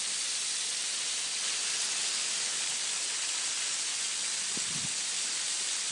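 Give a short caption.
Steady hiss of water spray from a garden hose nozzle, falling on leaves and soil.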